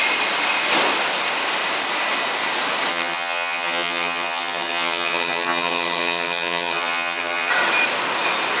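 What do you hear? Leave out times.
Automated pallet-handling machinery running: a steady mechanical rumble and hiss with a faint high whine, broken by a few sharp clanks.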